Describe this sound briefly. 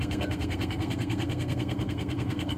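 Engine on a fishing boat running steadily at an even speed, with faint voices now and then.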